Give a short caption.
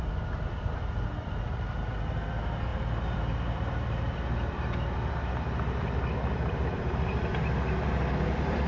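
Diesel engines of earthmoving machinery (a bulldozer and dump trucks) running steadily, the engine note shifting slightly as they work.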